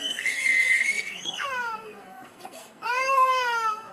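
Toddler crying in two long, high-pitched wails, the second starting about three seconds in.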